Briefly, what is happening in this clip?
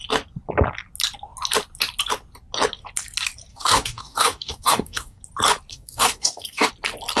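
Close-miked crunching and chewing of crisp food.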